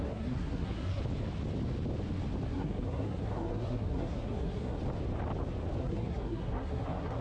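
Heavy wind buffeting the microphone, a steady loud rush, from a motorboat under way on a lake, with the boat's water noise underneath.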